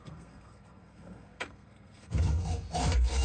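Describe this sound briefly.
Hand hacksaw cutting a steel bolt clamped in a bench vise.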